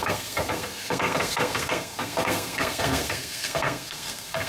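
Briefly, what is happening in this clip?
A wooden spoon scrapes and knocks against a metal pot in quick, irregular strokes, stirring liver, tomatoes and tomato paste.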